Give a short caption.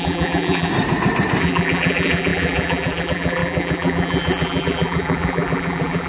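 Heavy diesel trucks passing on a highway.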